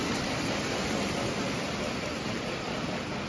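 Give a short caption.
Lionel O gauge steam locomotive and freight cars running on three-rail track: a steady rolling rumble of metal wheels and motor.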